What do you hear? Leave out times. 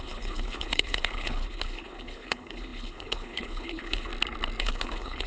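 Rattling of a GoPro camera tied to a road bike's handlebars with a shoelace, shaken by the bike rolling over rough pavement: a constant stream of clicks and buzzing over a steady low rumble.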